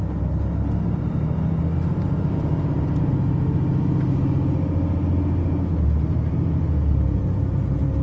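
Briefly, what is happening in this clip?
Detroit Diesel Series 60 diesel engine of an MCI D4000 coach, heard from on board, running loud under load with its pitch rising and falling.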